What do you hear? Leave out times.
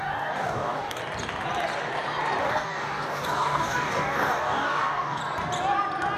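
A basketball bouncing on a hardwood court during live play, with short sharp impacts throughout, under indistinct voices of players and spectators and a steady low hum.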